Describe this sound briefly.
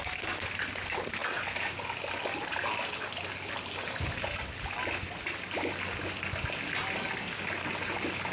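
Water steadily trickling and splashing into a small garden pond from a jet or fountain.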